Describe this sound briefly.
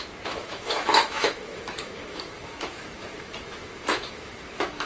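Colored pencils clicking against each other inside a cardboard box as a small child rummages through it: irregular, soft clicks and taps.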